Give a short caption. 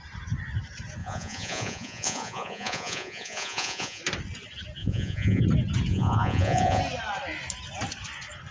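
Sharp, irregular knocks and clanks of hand work on a building site, as a steel hoist bucket is handled and set in place, with people talking.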